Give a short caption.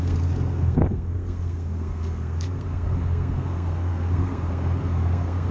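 A steady low engine drone.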